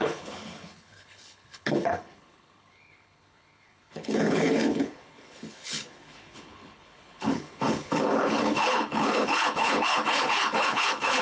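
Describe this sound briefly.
Hand tenon saw cutting wood in fast, even push-and-pull strokes, in two long runs with a pause between. Two sharp knocks and a short scrape come before the sawing starts.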